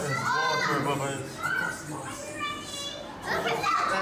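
Young children's high-pitched voices calling out and chattering, with no clear words.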